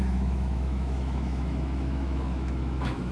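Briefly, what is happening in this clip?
Takeuchi TB257FR compact excavator's diesel engine running steadily as the arm and bucket dig.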